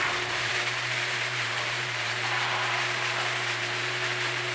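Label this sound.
garage door opener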